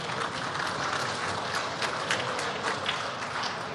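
Applause from a large seated audience in a big assembly chamber: a dense patter of many hands with individual sharp claps standing out, easing off slightly near the end.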